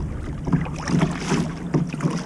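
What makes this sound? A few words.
water splashing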